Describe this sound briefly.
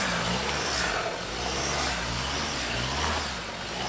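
Off-road 4x4 engine working under load, its pitch rising and falling repeatedly as the throttle is blipped.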